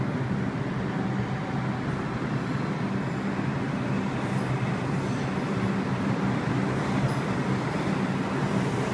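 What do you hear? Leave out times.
New York City subway train pulling out of the station and running past along the platform: a steady low motor hum under the rumble of the wheels.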